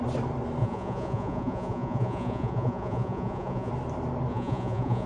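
Steady low mechanical hum of a running vehicle, with an even drone that holds the same pitch throughout.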